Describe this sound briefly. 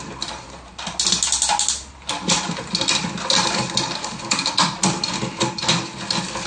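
Bicycle chain and VECTr expanding chainring clicking and rattling as the crank is turned by hand.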